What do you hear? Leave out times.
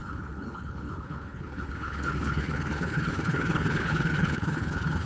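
KAI CC 201 (GE U18C) diesel-electric locomotive engine running with a steady low drone.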